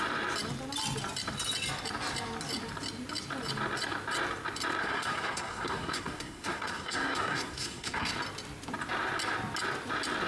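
Irregular small clicks and clinks, several a second, from objects handled by performers, over a faint haze that comes and goes.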